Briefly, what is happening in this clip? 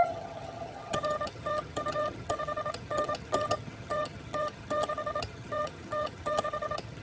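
Morse code (CW) beeps from a QRP Labs QCX+ transceiver's small speaker: dots and dashes at one steady pitch, in several passages with short gaps.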